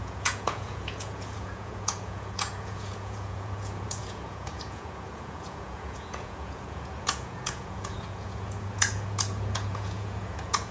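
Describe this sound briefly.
Clear water slime being poked, pressed and squeezed by hand, giving small wet clicks and pops at irregular moments, about a dozen in all, over a low steady hum.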